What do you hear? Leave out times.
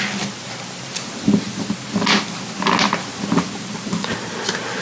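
A stack of 1991-92 Upper Deck basketball cards being handled: squared up on edge and riffled, with soft card-on-card sliding and a handful of sharp taps and clicks.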